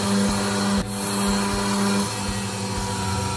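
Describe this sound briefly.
Bench grinder motor running with a steady hum and a hiss.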